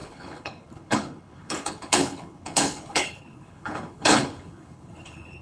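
A series of sharp clicks and knocks as a kitchen stove is switched on and an empty pan is handled on it, followed near the end by a faint steady high-pitched tone.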